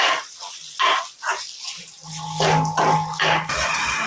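Metal spatula stirring and scraping grated raw banana stir-fry in a nonstick kadai: a faint run of short scrapes, roughly one every half second to a second.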